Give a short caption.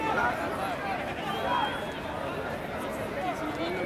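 Indistinct overlapping voices of players and spectators calling and chattering.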